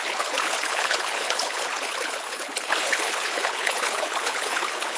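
Small mountain creek trickling over rocks: a faint, steady rush of running water.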